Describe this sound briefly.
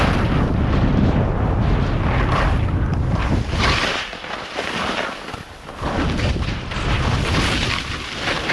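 Wind buffeting the camera's microphone as a skier descends at speed, mixed with the hiss and scrape of skis cutting through snow on each turn.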